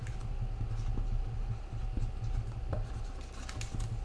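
Marker writing on a cardboard box, the tip scratching faintly with scattered small ticks.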